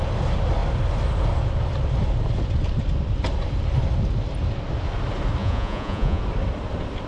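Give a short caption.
Wind buffeting the microphone of a bicycle-mounted GoPro while riding, a steady low rumble mixed with the bike's rolling noise on pavement.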